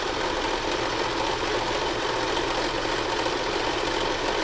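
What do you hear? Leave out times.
Singer electric sewing machine running a straight stitch along a fabric hem. It stops and starts in three runs with short pauses between.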